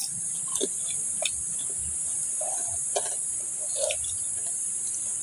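Steady high-pitched drone of insects in chorus, unbroken throughout, with a few faint clicks and small knocks.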